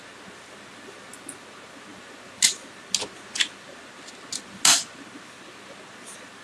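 A handful of short, sharp clicks from a computer keyboard and mouse, scattered over a couple of seconds, the loudest about four and a half seconds in, over a faint steady hiss.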